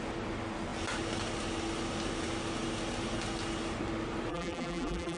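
Steady machine hum with a low steady tone underneath, and one sharp click about half a second in; a few faint light ticks follow later.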